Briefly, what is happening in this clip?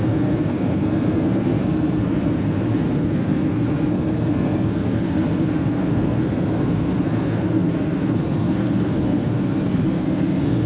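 Steady cabin drone of a Boeing 777-200 airliner in flight, heard from inside the cabin: engine and airflow noise, deep and even, with no changes.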